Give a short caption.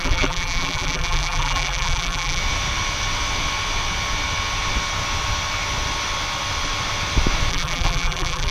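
Small LED projector making a moaning noise it is not meant to make: a steady whine of several held tones over a low hum.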